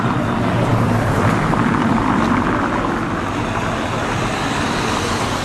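Car traffic driving past on a city street: a steady rumble of engines and tyres that eases off slightly toward the end.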